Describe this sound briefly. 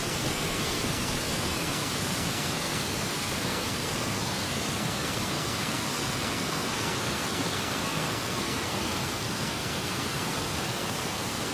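Steady rushing hiss of noise. It swells louder.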